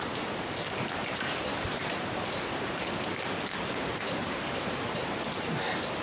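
Cat chewing asparagus: faint, irregular crunching clicks, a little louder about five and a half seconds in.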